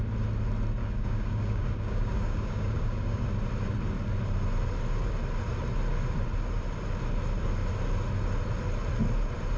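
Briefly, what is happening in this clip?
Car driving along with a steady drone of engine and tyre noise.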